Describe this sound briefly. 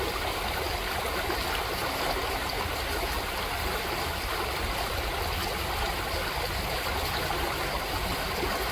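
Shallow gravel creek running steadily over stones, with the burble of a small riffle and no splashes or other sounds.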